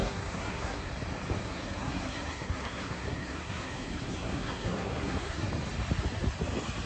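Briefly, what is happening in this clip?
Steel-wheeled grain hopper wagons of a freight train rolling past close by: a steady rushing noise of wheels on rail, with a constant stream of clicks and knocks as the wheels pass over the rail joints.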